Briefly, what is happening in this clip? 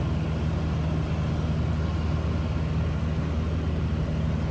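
Light aircraft's engine and propeller droning steadily at constant power in flight, heard from inside the cabin.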